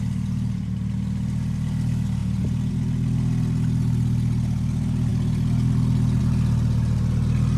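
Lamborghini Huracán's V10 engine idling steadily.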